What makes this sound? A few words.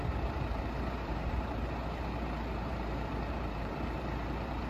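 fire truck engine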